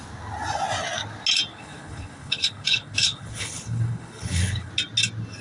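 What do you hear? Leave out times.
Metal lug nuts clinking and scraping as they are spun by hand onto the wheel studs of a steel spare wheel, in quick irregular clicks.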